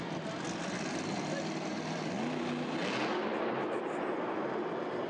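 El Toro Loco monster truck's 1,500-horsepower supercharged V8 running as the truck drives across the dirt arena floor. The revs rise about halfway through.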